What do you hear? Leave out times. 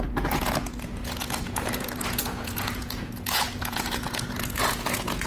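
Shiny wrapper of a Fleer Ultra basketball card pack crinkling and tearing open in quick, irregular crackles.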